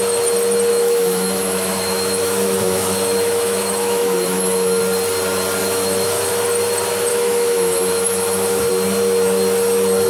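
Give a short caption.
Upright bagless vacuum cleaner running steadily over carpet, its motor giving a constant hum, with faint crackles of grit being picked up.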